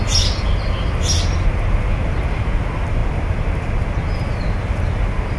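A small songbird on an overhead wire singing: three short, high notes about half a second apart near the start, then another run of them near the end. Under it runs a low, steady background rumble.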